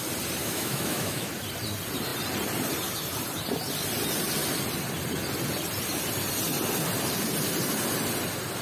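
Steady outdoor background noise at night, an even hiss with no clear tones, broken by one short click about three and a half seconds in.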